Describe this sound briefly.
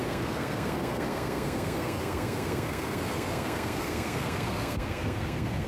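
Small rocky hill river, the Chel, rushing over boulders: a steady rush of fast-running water that shifts a little in tone a couple of times.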